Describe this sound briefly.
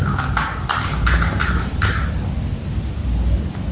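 Himalayan marmot biting and chewing a raw red cabbage: a run of faint, crisp crunching clicks.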